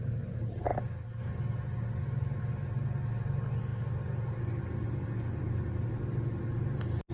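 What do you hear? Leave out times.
Steady low mechanical hum, like a motor or engine running, that holds the same few pitches throughout.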